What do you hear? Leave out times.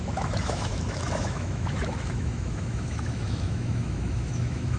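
Shallow water sloshing and splashing around a man's legs and hands as he wades and bends into the water.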